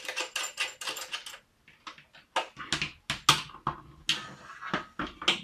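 Irregular plastic clicks and knocks as a Hakko 936-clone soldering station is handled: the soldering iron's plug is pulled from the station's front socket and the iron and cable are set aside.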